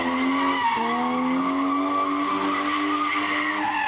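Car doing a burnout: tyres squealing in one long, steady tone while the engine is held at high revs, the pitch dipping briefly about a second in.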